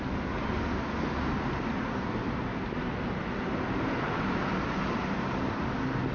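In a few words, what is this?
traffic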